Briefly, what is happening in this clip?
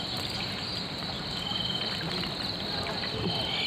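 Steady high-pitched insect chorus, with short repeated calls and a few falling chirps over it.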